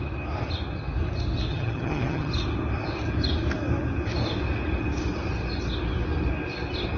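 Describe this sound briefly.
Outdoor garden ambience.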